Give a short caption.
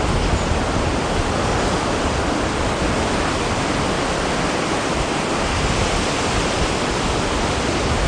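Ocean surf breaking on a beach: a steady wash of noise.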